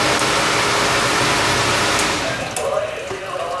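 Recirculation pump and water rushing through the piping, a steady noise that dies away about two and a half seconds in as the pump is switched off.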